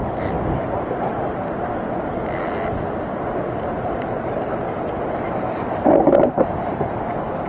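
Steady outdoor background noise, with a brief loud bump and rustle about six seconds in.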